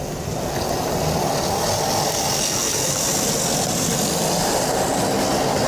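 Heljan OO gauge Class 35 Hymek model diesel locomotive running on the track: a steady whirr of its electric motor and gears with wheels rolling on the rails, growing louder as it passes close by, with a few faint clicks.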